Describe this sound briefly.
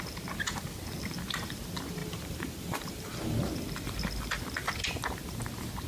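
Puppy suckling milk from a feeding bottle: a steady run of small, irregular wet clicks and smacks at the nipple.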